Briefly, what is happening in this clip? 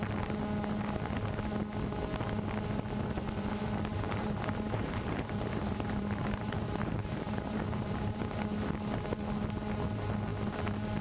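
Small radio-controlled car engine running at a steady pitch, with wind buffeting the microphone.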